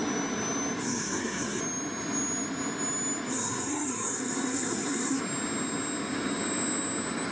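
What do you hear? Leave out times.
Model jet turbine (210 size) in a delta-wing RC jet spooling up on the ground. A high whine climbs slowly and steadily in pitch over a broad rush of exhaust, typical of the turbine's start-up run.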